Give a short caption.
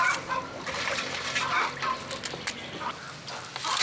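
Water trickling and splashing around freshly washed live crabs in a stainless-steel colander.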